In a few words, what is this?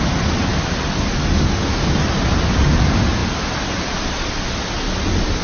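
thunderstorm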